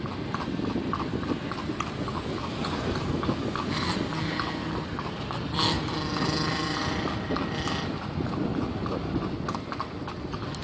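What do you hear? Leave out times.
Hooves of a ridden horse striking an asphalt street at a brisk gait: a quick, steady clip-clop.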